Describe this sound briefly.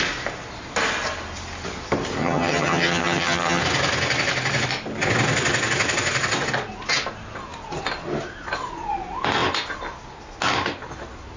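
Chisel and wood work on a workbench: a series of sharp knocks and taps with a few longer stretches of scraping, as small hardwood pieces are pared with a chisel and pressed together into a cross lap joint.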